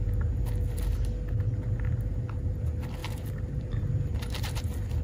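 Hamster nibbling and crunching dry food mix of seeds and dried vegetable flakes: soft crisp crackles and clicks in short clusters, the busiest about four and a half seconds in, over a faint steady hum.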